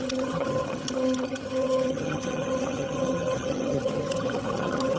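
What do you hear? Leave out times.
Underwater sound picked up by a compact camera in its underwater housing.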